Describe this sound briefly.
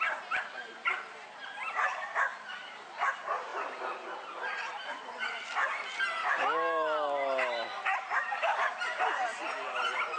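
A dog barking repeatedly in short sharp yips over background voices.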